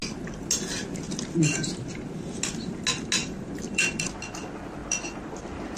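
Metal spoons clinking and scraping against glazed ceramic bowls as several people eat, an irregular scatter of light clinks, a few with a short ring.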